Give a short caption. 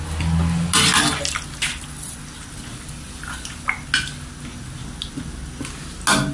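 Steel ladle stirring curry in a metal wok, knocking and scraping against the pan.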